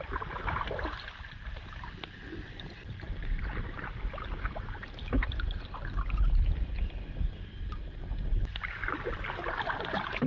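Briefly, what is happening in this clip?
A canoe under way on a lake: irregular swishes and splashes of paddle and water over a low wind rumble on the microphone.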